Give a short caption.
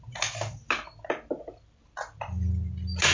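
A few light clicks.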